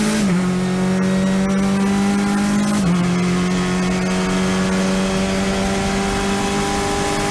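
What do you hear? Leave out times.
Race car engine at full throttle, heard from inside the cockpit on track.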